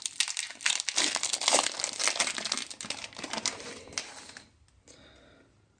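Shiny booster-pack wrapper crinkling and tearing as it is ripped open by hand: a dense run of crackles that dies away about four and a half seconds in.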